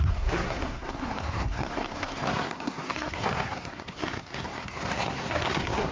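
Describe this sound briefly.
Dry, crumbly organic fertilizer pouring from a woven plastic sack into a bamboo basket: a dense crackle of many small grains landing.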